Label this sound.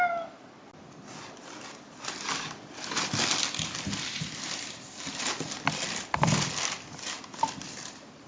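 plastic bag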